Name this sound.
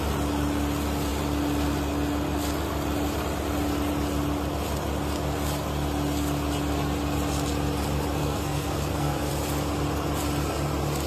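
tractor engine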